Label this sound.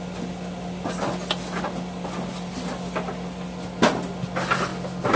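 hand tools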